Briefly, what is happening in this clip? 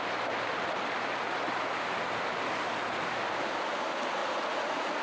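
Shallow rocky stream running over stones: a steady rush of water.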